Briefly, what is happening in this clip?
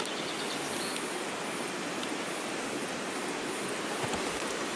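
Steady rushing outdoor background noise.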